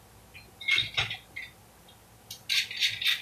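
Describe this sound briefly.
Sharp plastic clicks and clatter of Beyblade Burst tops and launchers being handled and readied.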